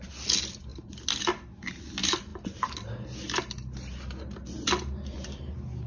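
Small hard plastic toys being handled on a play rug: light clicks and taps, about half a dozen spread over a few seconds.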